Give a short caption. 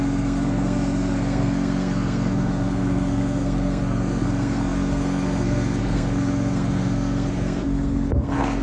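Rotary floor-scrubbing machine running steadily with a constant motor hum, its brush scrubbing shampoo foam into an area rug.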